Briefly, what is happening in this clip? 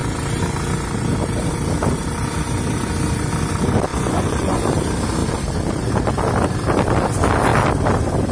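Small two-wheeler engine running steadily while riding a rough dirt track, with wind buffeting the microphone.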